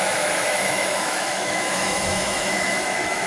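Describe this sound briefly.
Handheld hair dryer blowing steadily on a wet dog's coat, its motor giving a steady whine over the rush of air.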